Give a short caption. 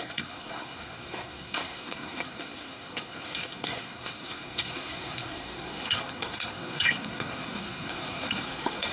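Hotteok sweet pancakes frying in oil on a flat griddle, sizzling steadily, with many sharp metal clinks and taps from a stainless hotteok press and spatula against the griddle.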